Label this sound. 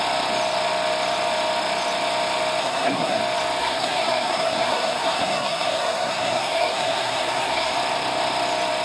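mechanical drone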